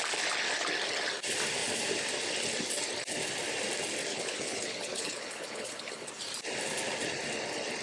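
Water at a rolling boil in a stainless steel stockpot: a steady bubbling, broken briefly three times.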